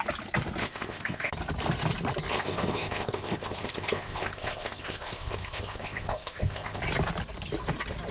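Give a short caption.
Piglets slurping and chomping a liquid feed from a shared trough, a dense, irregular wet smacking.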